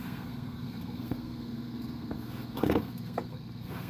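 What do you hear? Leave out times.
Scattered metallic clinks and scrapes as drum brake shoes and their springs are handled and seated on the backing plate.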